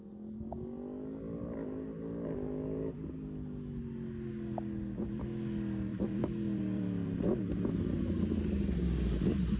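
2016 Yamaha R1's crossplane inline-four through an Akrapovic exhaust: the revs climb for about three seconds, then fall away slowly, then hold a steady lower note that grows louder toward the end.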